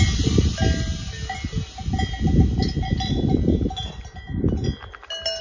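Cowbells on grazing cattle clinking and ringing on and off in clear metallic tones, over a low gusting rumble of wind on the microphone.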